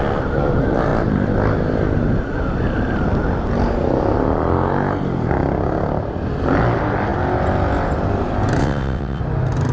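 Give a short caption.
A Honda XRE300's single-cylinder four-stroke engine runs at low road speed, its pitch repeatedly rising and falling with the throttle. Other motorcycles' engines run close by.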